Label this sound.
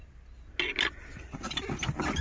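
plastic pegs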